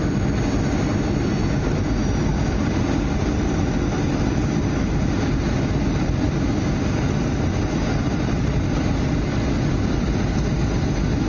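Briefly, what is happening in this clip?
Cabin sound of a Boeing 737-800's CFM56 jet engines on final approach: a steady roar with a high fan whine that glides in pitch a few times as thrust is changed.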